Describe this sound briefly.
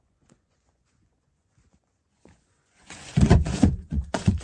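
Hammer striking wood.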